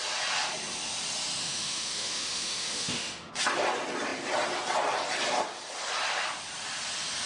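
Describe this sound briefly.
Plasma cutting torch on a CNC plasma table (Hypertherm Powermax45 XP) cutting steel plate: a loud, steady hiss of the arc and air.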